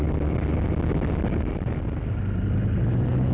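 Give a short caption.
Motorcycle engine running on the move, with wind rushing over the microphone.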